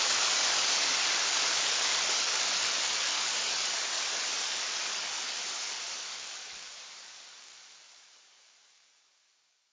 Medium-sized waterfall in Northern Spain (Burgos)
This is a 10-meter-high waterfall formed by the small river Molinar in Tobera, a beautiful tiny village in the mountains of Burgos (Spain). Quite a refreshing sight.
Recorded with Sony PCM-D50.
cascade, field-recording, water, waterfall